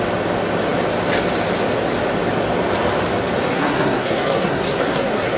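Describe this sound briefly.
Steady rushing noise like wind on the microphone, with a few faint clicks and rustles.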